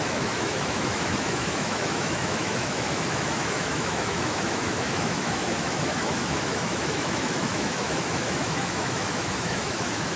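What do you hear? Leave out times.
Steady, even rushing noise with no separate events.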